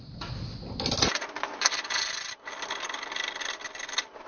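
Lawn mower blade bolt being loosened with a wrench and backed out: a short louder metallic burst about half a second in, then faint metal rubbing and scraping.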